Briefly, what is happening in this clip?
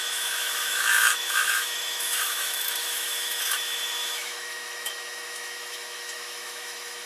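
Wood lathe running with a steady motor whine while a hand-held turning chisel cuts a small spindle piece in the chuck, giving a hissing scrape in three passes with pauses between. A few sharp clicks mark the tool touching and leaving the work.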